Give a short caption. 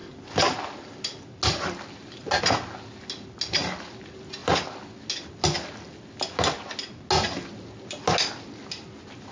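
Metal tongs tossing rice noodles in a stainless steel mixing bowl.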